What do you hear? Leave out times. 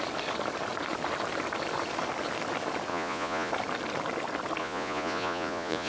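Chicken curry masala bubbling steadily in a metal pot, a dense crackle of small pops, with raw chicken liver just added.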